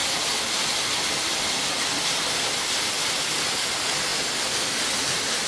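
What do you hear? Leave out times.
A small waterfall cascading over rock into a shallow stream, a steady even rushing of water.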